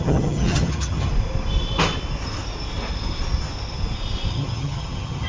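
Passenger train coach running over the rails, heard from its open door: a steady low rumble with sharp metallic clanks about a half and one and a half seconds in, and a faint high wheel squeal.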